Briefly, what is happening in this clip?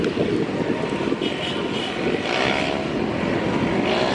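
Airbus A330neo's Rolls-Royce Trent 7000 jet engines running at low taxi thrust.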